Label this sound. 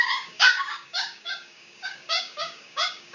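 puppy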